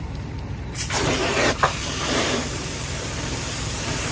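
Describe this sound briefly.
Fire hose stream spraying water onto a burning car.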